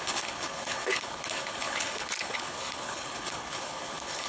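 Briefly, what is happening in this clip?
Small wood-kindling campfire crackling and popping.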